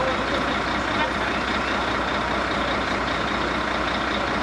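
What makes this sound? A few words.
fire engine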